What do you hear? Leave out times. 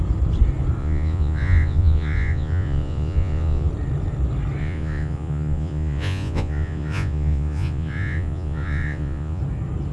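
Crows cawing again and again, in short runs of two or three calls, over a steady low rumble.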